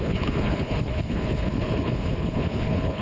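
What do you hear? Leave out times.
Yamaha R6 inline-four engine running at a steady cruising speed, under a heavy, constant rush of wind on the microphone.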